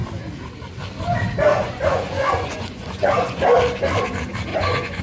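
Pit bull barking in a run of short barks, about two a second, starting about a second in.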